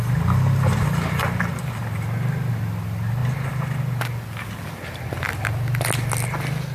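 Lifted pickup truck's engine running low and steady as the truck crawls down a granite slab in four-low, with scattered sharp clicks and crunches close to the microphone.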